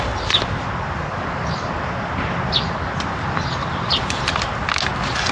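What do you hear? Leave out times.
Hands pressing loose potting soil around a seedling and handling plastic nursery pots.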